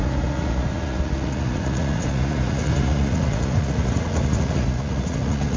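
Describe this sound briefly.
Tiller outboard motor running steadily at speed, heard from aboard the moving aluminum johnboat with the rush of wind and water around the hull.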